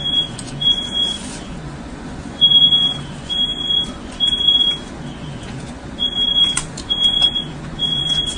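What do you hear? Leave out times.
Smoke alarm sounding the three-beep evacuation pattern.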